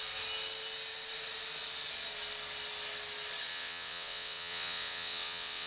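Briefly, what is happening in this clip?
Small bench-mounted power saw running steadily.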